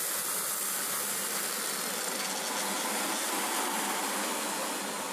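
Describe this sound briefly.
A few sharp clicks.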